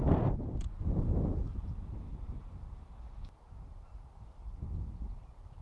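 Wind buffeting the microphone: a low rumble in gusts, heaviest in the first second and a half and easing off after.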